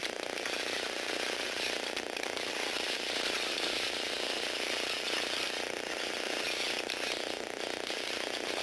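Lego Technic robot's small electric motor and plastic gear train whirring steadily as it drives and turns, with a few sharp clicks from the mechanism.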